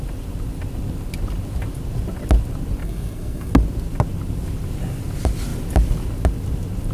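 Low steady rumble of a car, with about eight sharp clicks and knocks at irregular intervals starting about two seconds in.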